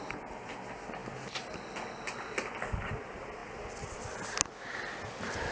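Small dog mouthing and carrying a plush toy on carpet: scattered soft knocks and rustles over a steady background hiss, with one sharp knock about four and a half seconds in.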